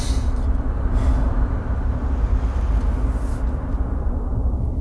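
Steady low rumble of a car's engine and tyres on the road, heard from inside the cabin while driving, with a few brief hisses in the first seconds.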